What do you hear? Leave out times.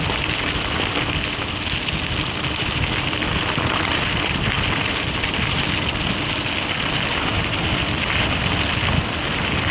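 Tyres rolling over a gravel road, a steady crackling crunch of loose stones over the low rumble of the moving vehicle.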